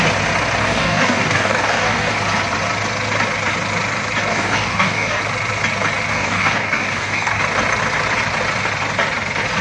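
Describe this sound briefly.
Yanmar mini excavator's diesel engine running steadily as it digs.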